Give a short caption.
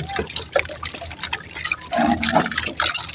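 Water dripping and splashing beside a small outrigger fishing boat, with scattered small splashes and knocks as handlines are hauled in and small fish taken off the hooks.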